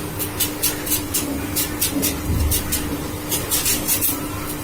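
Kitchen knife slicing an onion held in the hand, with no board: short, sharp cutting clicks, a few a second in irregular runs. A faint steady hum lies underneath.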